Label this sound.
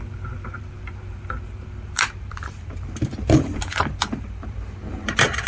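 tool handling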